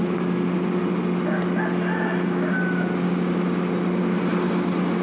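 Steady low electrical hum with hiss: background noise of the recording room or microphone. A few faint short chirps come through about one and a half to two and a half seconds in.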